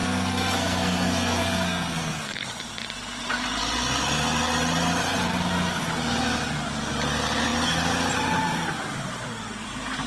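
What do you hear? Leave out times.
Caterpillar D6R XL bulldozer's diesel engine running steadily under power as the dozer crawls away.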